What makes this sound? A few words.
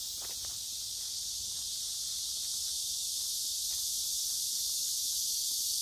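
cicada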